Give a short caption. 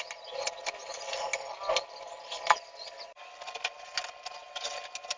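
Knife slicing through a baked sponge cake in a metal baking tray: faint scratching and a string of small ticks as the blade scrapes and taps on the tray.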